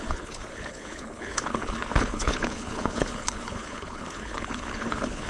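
Ibis Ripley AF mountain bike rolling over a rooty dirt trail: a steady crunch and hiss from the tyres, broken by irregular knocks and rattles as the bike goes over roots.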